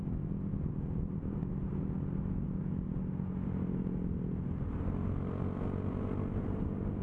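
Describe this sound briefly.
Honda CG Fan 150 single-cylinder engine running steadily at cruising speed through a Torbal Racing aftermarket exhaust, its note shifting slightly a few times as the throttle changes, with wind rush on the helmet microphone.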